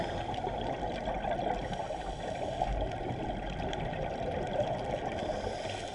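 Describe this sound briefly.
Scuba diving underwater, heard through a GoPro's waterproof housing.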